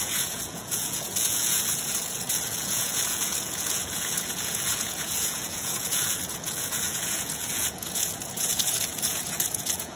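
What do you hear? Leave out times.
Aluminium foil crinkling in a run of short crackles as it is folded and rolled around a fish, over the steady sound of a flowing river.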